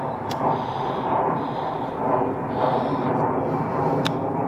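Airplane engine noise from a plane passing over, heard as a steady, loud rush without a clear pitch.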